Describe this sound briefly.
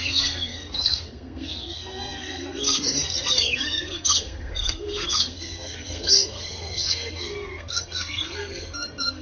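Many parrots chirping and squawking together, short high calls overlapping one another throughout.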